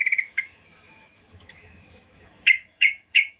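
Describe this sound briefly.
Female yellow-vented bulbul calling to attract a male: sharp, separate chirps with pauses between them.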